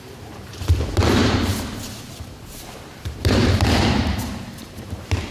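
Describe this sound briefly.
Aikido partners taking breakfalls on tatami mats.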